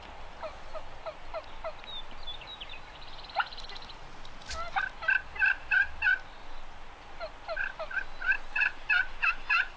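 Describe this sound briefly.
Merriam's wild turkeys calling: runs of rapid, sharp yelps and clucks.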